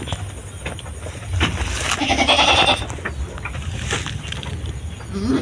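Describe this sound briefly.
Goats bleating: about five quavering calls spread out.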